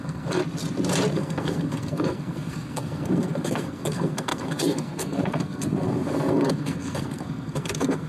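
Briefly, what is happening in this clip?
A knife scraping and prying barnacles off a sea turtle's flippers and shell: scattered sharp clicks and scrapes over a steady low hum.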